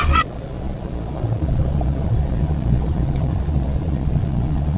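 Outdoor sound cuts off abruptly about half a second in, giving way to a low, steady rumble with a faint hum: the background noise of a quiet room.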